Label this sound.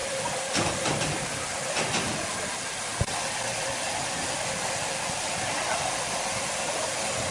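sawmill machinery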